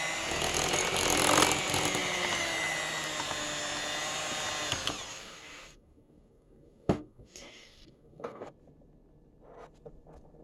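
Hand-held electric mixer running steadily, its beaters whipping cake batter in a bowl, then switched off about five seconds in and winding down. After it, a few sharp knocks and clicks.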